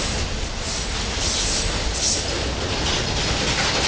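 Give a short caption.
CSX freight train passing close.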